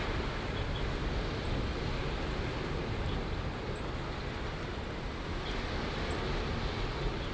白沙灣, 石門區德茂里 - at the seaside
at the seaside, Sound of the waves, Bird sounds
New Taipei City, Taiwan